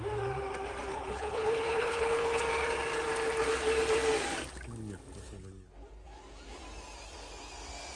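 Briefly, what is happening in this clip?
Radio-controlled scale crawler truck's electric motor and gearbox whining under throttle.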